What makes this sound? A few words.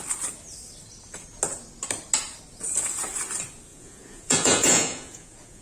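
whisk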